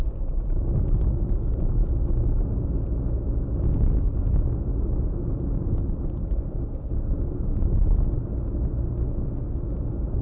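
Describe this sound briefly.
Steady low rumble of car engine and road noise inside a moving car, picked up by a dashcam's built-in microphone.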